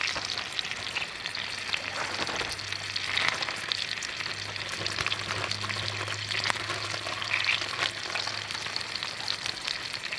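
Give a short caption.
Elk steak frying in melted butter in a stainless steel pan over a small wood-burning stove.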